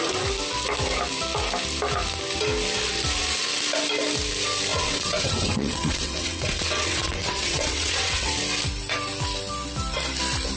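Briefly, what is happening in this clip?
Sliced onion sizzling in hot oil with browned garlic in a stainless steel pot, stirred with a metal spoon that scrapes and clicks against the pot.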